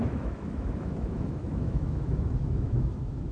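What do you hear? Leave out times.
Rolling thunder.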